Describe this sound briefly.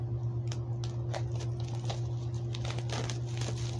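Plastic shrink wrap being picked at, torn and peeled off a DVD case by hand.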